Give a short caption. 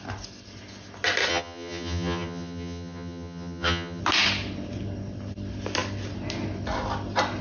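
Sharp clicks and light knocks, about a dozen spread out, as wood-veneer hexagonal light panels and their small plastic connectors are handled, slid and set down on a wooden tabletop.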